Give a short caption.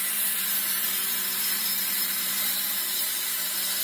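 Handheld DERA circular saw running and crosscutting a plywood board: a steady motor whine under the noise of the blade cutting.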